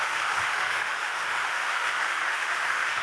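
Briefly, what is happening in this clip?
Large audience applauding, loud and steady.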